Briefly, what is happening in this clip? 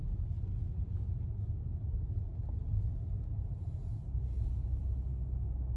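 Steady low rumble of a Toyota's engine and tyre road noise heard from inside the cabin while driving.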